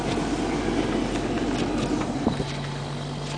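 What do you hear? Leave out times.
Audi quattro pushing through deep snow: the engine works under load over a rumble of snow against the front and underbody, with scattered light ticks.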